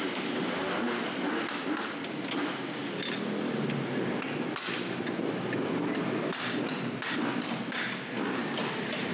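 Hand tools working on a dirt bike: about a dozen sharp taps and knocks at irregular intervals, like a mallet and screwdriver on metal, over steady background noise.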